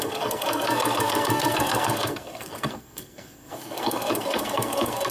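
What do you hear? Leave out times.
Electric sewing machine stitching slowly through thick layers of cotton fabric and batting, its needle ticking fast and evenly.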